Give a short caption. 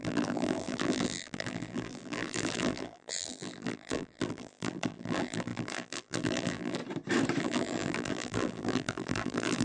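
Plastic toy figures and LEGO pieces clacking and knocking against each other and the baseplate in quick, irregular strokes, as they are handled in a mock fight.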